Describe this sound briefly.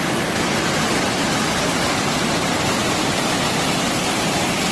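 Kivach waterfall, a large lowland waterfall, rushing with a steady wash of falling water and rapids.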